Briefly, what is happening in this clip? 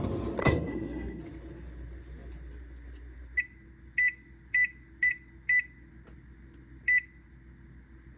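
Electric oven keypad beeping: about ten short, identical beeps as the temperature-down key is pressed step by step from 450 °F toward 400 °F.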